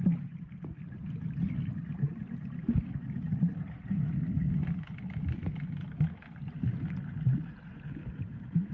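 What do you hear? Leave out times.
Muffled water sound from a camera held at and below the sea surface while snorkelling: a low churning rumble with irregular bubbling and splashing clicks.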